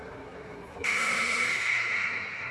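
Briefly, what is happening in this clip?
Basketball dribbling and sneakers squeaking on a hardwood gym floor during play, with scattered shouts from players and spectators.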